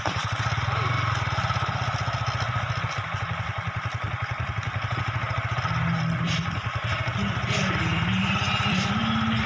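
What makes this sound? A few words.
motorcycle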